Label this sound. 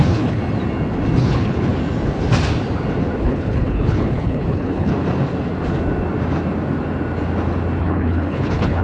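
freight train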